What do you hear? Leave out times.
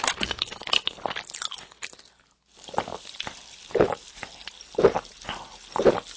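Close-up crunchy chewing of fried potato bites.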